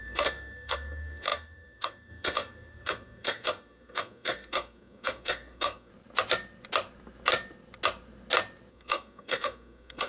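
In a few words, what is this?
clicks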